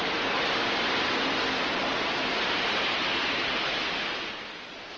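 Steady rushing noise of coal pouring out of railroad cars as they are unloaded, fading away near the end.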